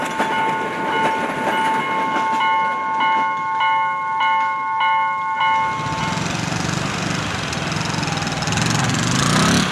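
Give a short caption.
Level-crossing warning bell ringing in steady pulses, a bell-like chime broken by short regular gaps.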